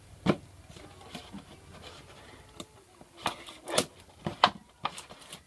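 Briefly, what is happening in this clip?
Thin plastic of an empty water bottle being handled and pressed.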